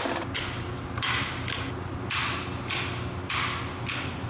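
Cross bolt safety of a Kel-Tec SUB-2000 being pushed back and forth through the polymer receiver by thumb: four short scraping slides about a second apart.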